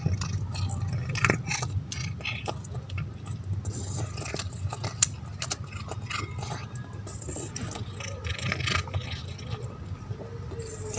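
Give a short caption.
Ginger cat chewing and crunching food, with irregular sharp crunches and clicks of its bites.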